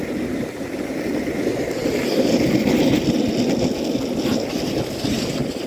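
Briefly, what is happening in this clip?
Skateboard wheels rolling on an asphalt path.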